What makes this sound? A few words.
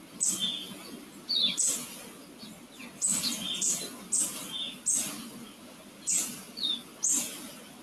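bird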